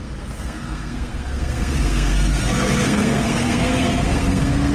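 Heard from inside a car, an oncoming bus passes close alongside. Its engine and tyre noise swell about two seconds in, and an engine tone climbs slowly in pitch.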